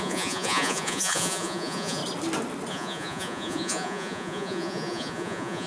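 Cockatiel moving and flapping its wings in a wire cage, with one sharp click about a second in. A few soft, short chirps follow.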